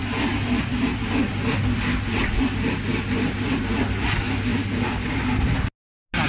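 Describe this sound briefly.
Rotary die cutting machine running steadily as it cuts double-sided tape, with a low hum and a fast, even clicking from its gear-driven rollers.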